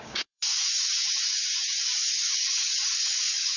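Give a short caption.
Aluminium pressure cooker on a gas burner venting steam through its weight valve.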